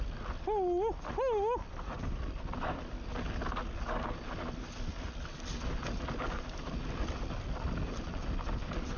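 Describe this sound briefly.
Mountain bike riding down a rough trail.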